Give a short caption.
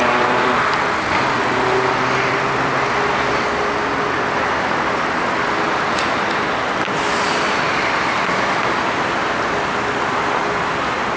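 Steady road-traffic noise.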